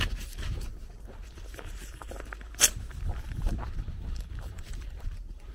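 Footsteps on a gravel lane, an uneven run of short crackles, with one sharp click about three seconds in.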